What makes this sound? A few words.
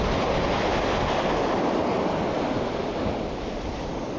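ocean waves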